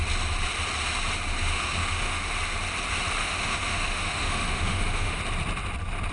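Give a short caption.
Wind rushing over a GoPro mounted on the outside of a Toyota Prado driving across desert sand, over a low rumble from the moving vehicle.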